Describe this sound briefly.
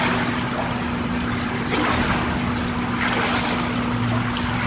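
Water splashing and lapping as a swimmer kicks and strokes on her back in a pool.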